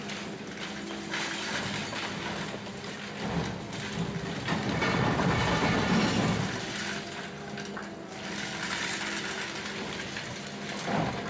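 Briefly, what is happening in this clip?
Atlas Copco CC 1700 hydraulic combi cutter crushing reinforced concrete: irregular cracking and crunching of concrete, with clinking of falling debris, over a steady low machine hum.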